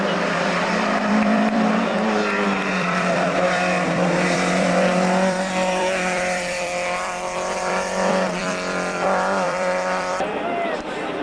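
Competition car's engine revving hard on a hill-climb stage, its note rising and dropping as it changes gear.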